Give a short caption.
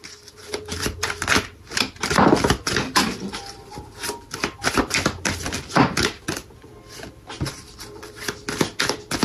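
Paper index cards being shuffled by hand, a rapid flicking and slapping of card on card.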